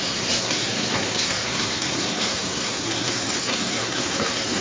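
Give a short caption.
Spinach and rice simmering in a wide pan with a steady sizzle, while a spoon stirs through it with soft scrapes.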